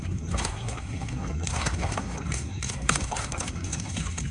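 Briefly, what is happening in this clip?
A small hooked trout thrashing and splashing at the water's surface as it is reeled in and scooped into a landing net, irregular splashes over a steady low rumble.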